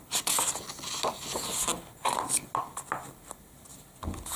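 Pages of a paperback picture book being turned and pressed flat by hand: irregular paper rustles and scrapes with a few light clicks, in a run over the first three seconds and once more near the end.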